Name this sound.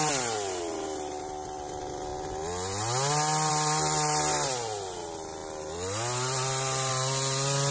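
chainsaw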